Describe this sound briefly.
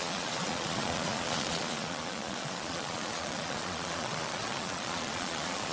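Sea surf breaking and washing up the beach.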